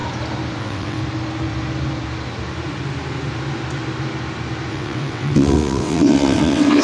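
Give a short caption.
Commercial flushometer toilet being flushed. A clunk as the chrome flush valve's handle is pushed.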